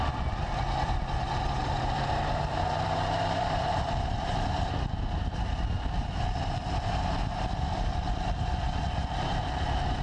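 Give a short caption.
Motorcycle riding at speed, heard from a camera mounted low on the bike.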